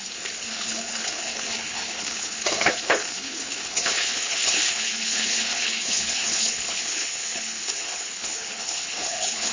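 Onion-tomato masala with ground spices sizzling in hot oil in a kadai while it is stirred with a metal spatula, with a few short scrapes of the spatula on the pan. The sizzle grows louder about three and a half seconds in. This is the masala being fried down (koshano) before water is added for the curry.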